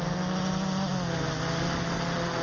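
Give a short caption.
Blade 350QX quadcopter's four electric motors and propellers running with a steady pitched buzz, heard up close from a camera mounted on the airframe.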